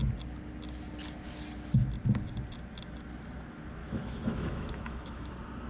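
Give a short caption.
A few dull knocks and bumps against a plastic sit-on-top fishing kayak as the angler shifts and handles his gear.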